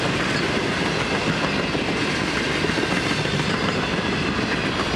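Boxcars and covered hopper cars of a Florida East Coast Railway freight train rolling past: steel wheels running on the rails, making a steady, loud rolling noise.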